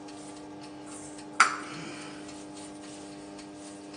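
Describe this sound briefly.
Hands rubbing and patting a dry spice rub into a raw pork knuckle on a wooden cutting board: a faint rubbing, broken by two sharp knocks with a brief ring.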